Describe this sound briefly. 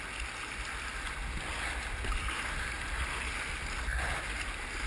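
River rapids rushing steadily around a whitewater kayak as it is paddled downstream, over a low rumble. A few sharper splashing hits come through.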